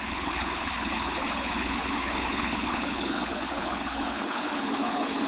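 Swaraj 744 FE tractor's diesel engine idling steadily.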